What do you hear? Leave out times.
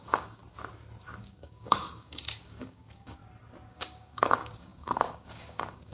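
A thin, crisp snack being bitten and chewed close to the microphone: irregular sharp crunches.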